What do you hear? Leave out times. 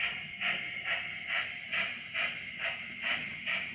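Sound-decoder steam locomotive on a 00 gauge model railway, played through the model's small speaker.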